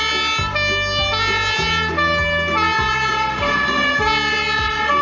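Fire engine siren sounding in alternating pitches from an aerial-ladder fire truck as it drives past.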